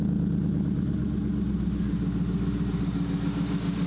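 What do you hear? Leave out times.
The supercharged 5.4-litre V8 of a 2001 Ford F-150 SVT Lightning idling steadily through its dual exhaust, just after being started.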